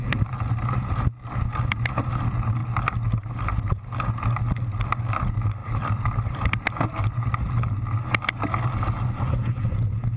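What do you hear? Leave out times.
Cyclocross bike ridden fast over rough dirt and sand, heard from an on-board camera: a loud, steady rumble of tyres and frame vibration with frequent sharp knocks and rattles from bumps.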